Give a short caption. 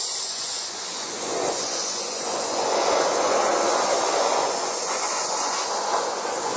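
Pneumatic sealer spray gun (KIT/SAM/2002 11A) hissing as it atomises U-SEAL Spray-Simp sprayable seam sealer onto a panel with compressed air, at its minimum air and material settings.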